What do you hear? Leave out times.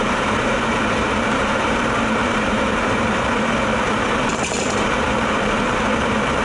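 Steady, loud whirring of a small motor, with a few light clicks and taps at odd moments.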